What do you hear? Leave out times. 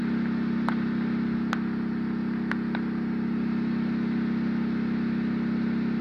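Tank engine idling close by with a steady drone.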